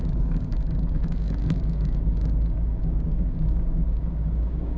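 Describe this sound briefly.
Steady low rumble of engine and road noise heard from inside a Mazda ND Roadster on the move, with a few short knocks and rattles scattered through it.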